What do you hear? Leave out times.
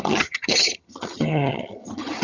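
A cardboard box being torn open and handled: irregular tearing, scraping and crunching of cardboard in quick bursts.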